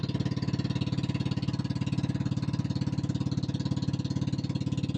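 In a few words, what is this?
boat engine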